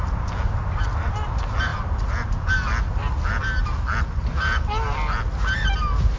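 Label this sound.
bird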